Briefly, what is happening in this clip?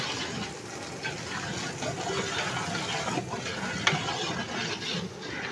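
A long metal ladle stirring a wet masala of tomato, chillies and curd in a large metal biryani pot, a steady liquid stirring sound with a few sharp clicks of the ladle against the pot.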